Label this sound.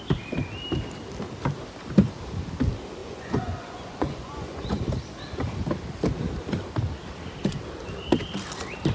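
footsteps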